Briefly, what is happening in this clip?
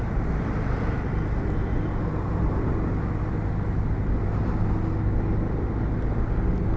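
Motorcycle running steadily at road speed, a low engine hum mixed with wind and road noise.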